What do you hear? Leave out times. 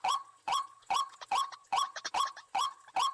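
White-breasted waterhen lure call.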